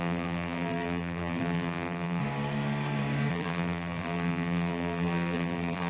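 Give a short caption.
Petrol string trimmer running as it cuts grass, the engine pitch wavering up and down as it is throttled and loaded.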